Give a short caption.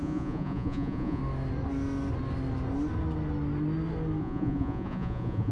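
BMW E46 M3's S54 straight-six heard from inside the cabin under hard track driving.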